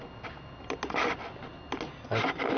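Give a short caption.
Sparse computer keyboard and mouse clicks with a couple of short rustling scuffs.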